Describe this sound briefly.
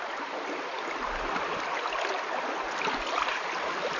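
Trout stream water running over rocks, a steady rushing babble.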